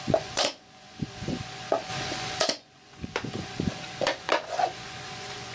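A series of sharp, irregularly spaced knocks on MDF boards as the speaker-cabinet panels are fastened together at a right-angle joint. The loudest come about half a second in and about two and a half seconds in.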